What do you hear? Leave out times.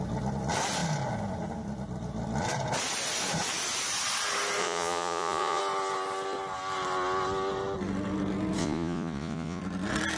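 Combustion engines running and revving, one after another with sudden changes between them. The pitch rises and falls with the throttle.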